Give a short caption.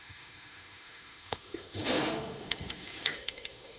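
Handling noises: scattered clicks, knocks and rustles.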